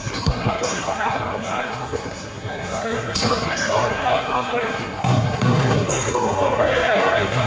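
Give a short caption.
Indoor futsal play in a large sports hall: several voices calling out across the hall, with thuds of the ball being kicked and bouncing on the wooden floor.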